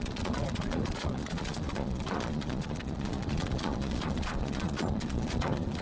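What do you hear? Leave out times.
Rain pelting the roof and windshield of a moving car, heard from inside as a dense, steady patter over the car's low, even drone.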